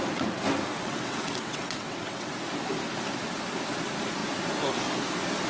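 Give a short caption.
Steady rushing background noise.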